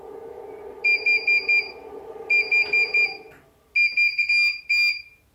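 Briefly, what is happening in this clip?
Bosch Serie 4 washing machine's beeper sounding its error alarm for code E:20: three sets of three fast-pulsing high beeps.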